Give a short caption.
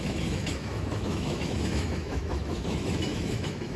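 CSX mixed freight train passing, led by GE CW44AC diesel locomotive 170.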